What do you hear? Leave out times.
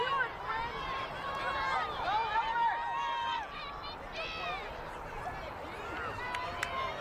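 Several girls' voices shouting and calling out across a lacrosse field, overlapping and indistinct.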